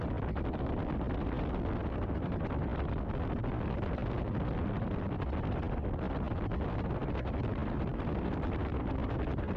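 Steady tyre and wind noise of a car driving, an even rumble with no distinct events.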